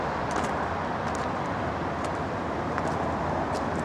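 Steady outdoor background noise of road traffic, with faint short crunches about every second from footsteps on gravel.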